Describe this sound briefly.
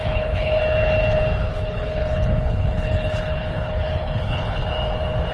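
Twin-engine widebody jet airliner rolling down the runway, its engines giving a steady whine over a low rumble.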